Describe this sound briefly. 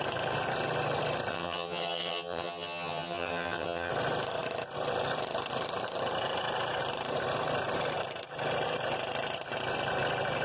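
Scroll saw running, its fine blade cutting a ring out of a wooden bowl blank along the pattern line. The sound is steady, with a few brief dips where the feed eases.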